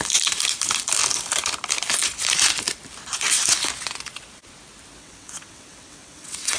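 Tape-laminated paper cutouts crinkling and crackling as they are handled and stuck together, a quick run of crackles for about four seconds. Then quieter handling, with one sharp crackle near the end.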